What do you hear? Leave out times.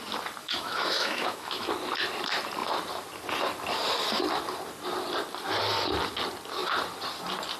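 Close-up eating sounds: wet chewing, lip smacking and crunchy bites from a person eating chewy beef and chicken intestines in spicy sauce with rice and raw vegetables.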